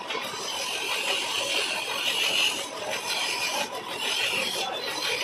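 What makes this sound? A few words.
file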